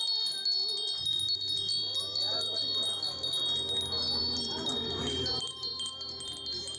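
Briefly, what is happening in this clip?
Small metal tube wind chimes tinkling as they are brushed by hand, many high ringing notes striking and overlapping.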